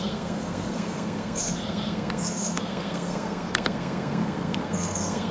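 Chickadees calling in short bursts about four times, each a quick high note dropping to lower buzzy notes. A few sharp clicks come in the middle.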